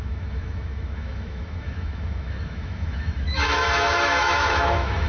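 Approaching Norfolk Southern freight train's locomotive air horn sounding one loud blast of about a second and a half, several tones together, starting a little over halfway through, over a steady low rumble.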